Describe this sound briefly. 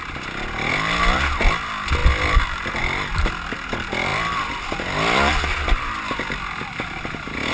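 Trials motorcycle engine revving up and falling back over and over as the bike climbs through a rocky stream bed.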